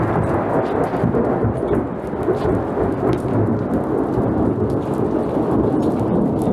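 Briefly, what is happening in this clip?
Thunder rumbling and rolling through a thunderstorm, with rain falling.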